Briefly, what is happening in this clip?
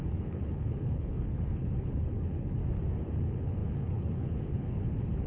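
Steady low rumbling noise of breaking surf and wind.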